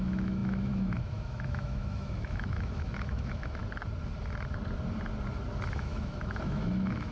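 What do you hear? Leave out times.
Jeep Renegade Trailhawk driving slowly over a potholed dirt road, heard from inside the cabin: a steady low rumble of engine and tyres.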